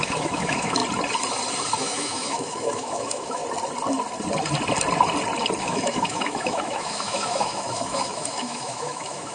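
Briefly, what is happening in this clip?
Scuba diving heard through an underwater camera: a steady wash of moving water.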